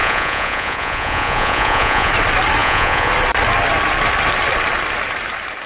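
Audience applauding, swelling in the middle and then fading out near the end.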